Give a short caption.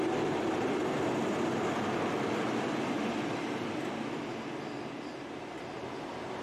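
InterCity 125 high-speed train (Class 43 diesel power car leading green coaches) approaching and running past a station platform.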